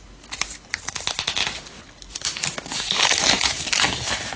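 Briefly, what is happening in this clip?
A small folded paper instruction leaflet from a Kinder Surprise capsule being unfolded and flattened by hand: a run of crackles and small clicks.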